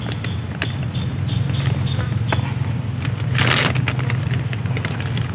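A plastic bag rustles and crinkles, loudest briefly about three seconds in as a handful of mushrooms is put into it. Scattered small clicks and crackles of handling come before and after.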